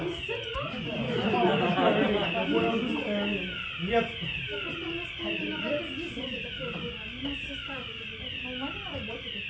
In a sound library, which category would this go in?
Sound effects > Other mechanisms, engines, machines